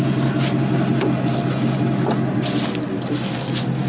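Pickup truck engine idling with a steady low hum, with a few light clicks about a second, a second and a half and two seconds in.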